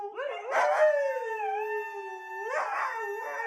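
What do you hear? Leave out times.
Three huskies howling together.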